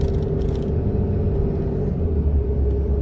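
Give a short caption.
Diesel pickup truck's engine running as the truck moves, heard from inside the cab.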